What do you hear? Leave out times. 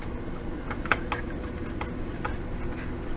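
Small irregular clicks and light rubbing as a hand screwdriver drives a screw into a plastic mounting leg, fastening an RC nitro truck's fuel tank. A faint steady hum lies underneath.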